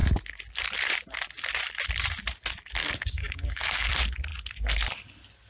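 A pet rat gnawing and tugging at the crinkly plastic wrapper of a pack of Reese's Big Cups, a run of crackling crinkles and crunches in bursts that stops a little over four and a half seconds in.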